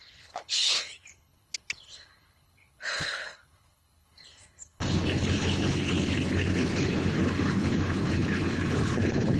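A few brief noises and two sharp clicks, then, from about halfway, a steady outdoor background rumble with birds chirping.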